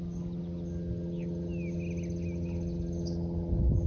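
A steady low hum made of several even tones, with birds chirping over it and a dull low thump near the end.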